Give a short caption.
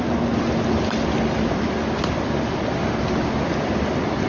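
Swift, wide river rushing steadily past a gravel bank.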